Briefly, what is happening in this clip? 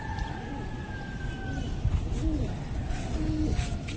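Birds calling.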